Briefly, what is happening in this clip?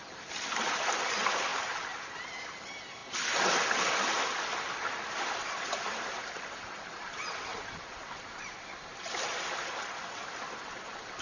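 Ocean surf.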